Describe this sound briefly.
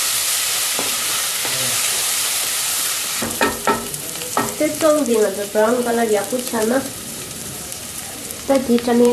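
Chopped onions frying and sizzling in hot oil in an aluminium pot, stirred with a wooden spatula that scrapes the pot bottom in short bouts.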